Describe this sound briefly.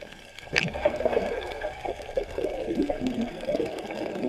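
Underwater sound on a submerged camera: a steady watery hiss.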